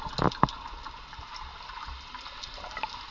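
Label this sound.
underwater water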